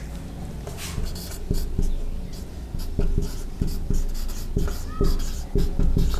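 Marker pen writing on a whiteboard: a run of short, irregular strokes and taps as words are written, with a brief squeak of the tip about four and a half seconds in.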